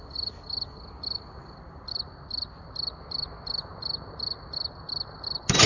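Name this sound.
cricket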